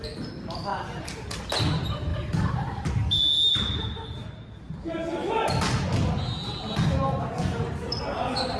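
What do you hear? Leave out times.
Indoor volleyball rally echoing in a gym: players' voices calling out and sharp hits of the ball.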